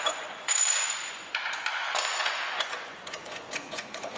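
Hand tools and steel bolts clinking and knocking against the engine's pump pulley as the holding bolts and wrench are taken off, with a brief high metallic ring early on and a run of light clicks near the end.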